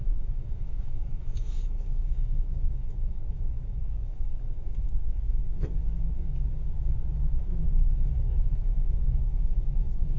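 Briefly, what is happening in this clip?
Car driving along a town street heard from inside the cabin: a steady low engine and road rumble.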